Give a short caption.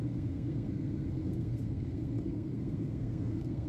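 Steady low rumble of an airliner heard from inside the cabin: engine and airflow noise, unchanging in level.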